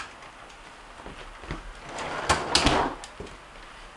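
Refrigerator bottom-freezer drawer sliding shut on its rails, a rush of sliding noise ending in a couple of knocks about two and a half to three seconds in. The drawer is being closed to check that it slides freely with its door refitted.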